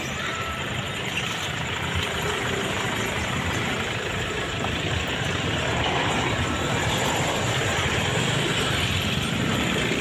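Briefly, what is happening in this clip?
Engine of a small track-inspection railcar running as the car approaches slowly along the line, growing gradually louder.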